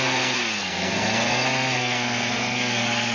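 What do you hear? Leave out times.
Stihl HS 45 hedge trimmer's two-stroke engine running at high revs while its blades cut through holly. The revs drop and climb back several times as the throttle is eased and squeezed again.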